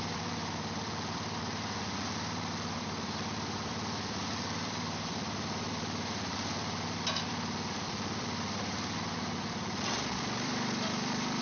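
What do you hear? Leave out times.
Engines of a kerb-laying machine and a concrete mixer truck running steadily while concrete is fed into the machine.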